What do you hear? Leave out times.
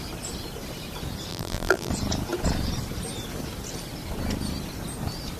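Small songbirds calling around a bird feeder: thin, high call notes scattered throughout.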